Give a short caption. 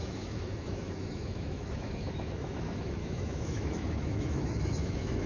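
Double-stack intermodal freight train rolling past.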